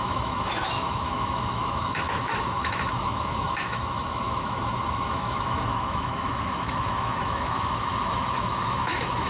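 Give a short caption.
Metal kitchen utensils clinking and tapping against a metal tray and pan.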